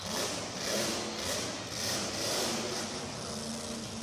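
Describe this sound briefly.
Grave Digger monster truck's supercharged V8 engine revving hard over and over.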